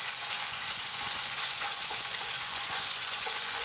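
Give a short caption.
Sliced pork sizzling in hot oil in a non-stick wok, a steady frying hiss, while wooden chopsticks stir the slices apart.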